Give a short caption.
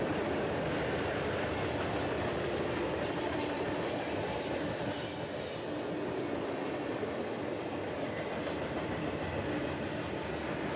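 Mixed freight train's cars (boxcars, covered hoppers and tank cars) rolling past: a steady, loud rumble with wheels clacking over the rail joints and brief high wheel squeals now and then.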